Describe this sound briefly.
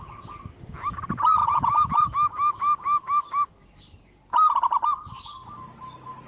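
Zebra dove (perkutut) cooing: phrase after phrase of rapid, pulsing coos.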